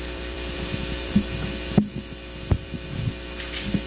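Steady electrical mains hum from the hall's microphone and sound system, with a few short low thumps scattered through it, two sharper ones in the middle.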